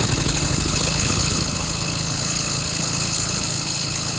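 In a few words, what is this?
small engine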